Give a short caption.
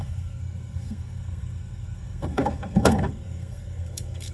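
Hand tools on a valve spring compressor bolted to the engine head: a few sharp metal clanks.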